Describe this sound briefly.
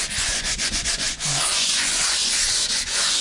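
Folded 150-grit sandpaper rubbed by hand over a painted wall in a quick prep pass to knock down old roller nap and dried paint bumps. It makes a steady scratchy rub, broken by many brief gaps as the strokes change direction.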